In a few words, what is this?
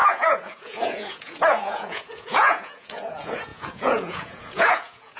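dog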